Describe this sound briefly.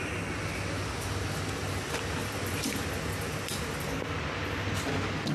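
Steady ventilation hum with a few scattered sharp clicks and knocks.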